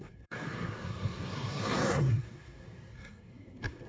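RC monster truck running across gravel, its noise building to a loud thump about two seconds in.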